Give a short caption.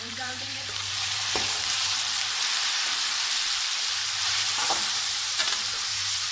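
Boiled meat pieces hitting hot oil and golden-fried onions in a metal pan: a few spoon clicks.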